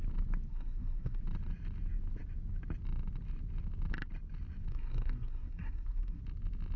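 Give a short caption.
Loud low rumble inside a moving vehicle: engine, tyre and wind noise, with scattered small rattles and knocks throughout.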